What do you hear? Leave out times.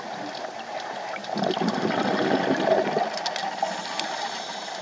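Scuba diver breathing through a regulator underwater.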